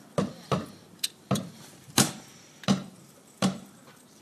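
Irregular sharp clicks and knocks, about seven over three and a half seconds, from hands working a lever and a switch on a Hatz E95 diesel generator set.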